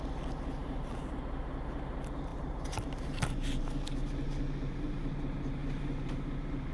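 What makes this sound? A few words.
bus engine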